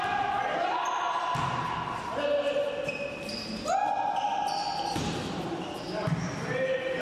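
Sneakers squeaking on the sports hall floor during a volleyball rally: a run of overlapping squeals at different pitches, each starting sharply, with players' voices calling out beneath.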